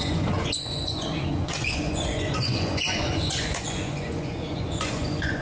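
Badminton rally: rackets hitting the shuttlecock with sharp clicks and sports shoes squeaking on the court floor, many short squeaks scattered throughout.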